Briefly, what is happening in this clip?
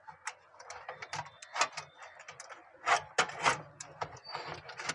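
Irregular clicking, tapping and rustling of electrical wire being pulled out and handled.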